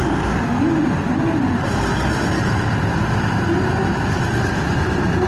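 Large mining haul truck's diesel engine running as the truck rolls slowly past, a steady deep rumble with some wavering tones riding on it.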